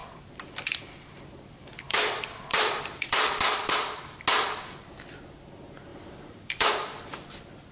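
A fiberglass tool striking the base of an M60 machine gun's rear sight, driving the sight sideways into its seat on the trunnion. A few light taps come first, then seven sharp strikes, five of them in quick succession and the last after a pause, each with a short ringing tail.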